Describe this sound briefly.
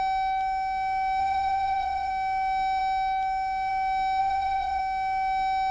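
Steady 765 Hz tone from a frequency generator, played through a car-audio loudspeaker into a closed Kundt's tube and tuned to the tube's third resonance, so a standing wave forms inside. One high tone with fainter overtones.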